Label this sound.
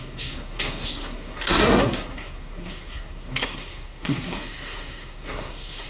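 door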